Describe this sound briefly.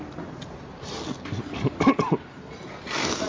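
Mouth sounds of a man eating beef noodles.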